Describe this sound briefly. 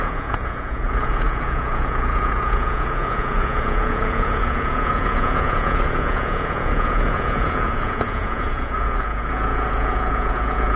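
Go-kart engine running flat out around a track, its pitch climbing and falling again and again as the throttle opens and closes through the corners, with a heavy low rumble of wind on the microphone.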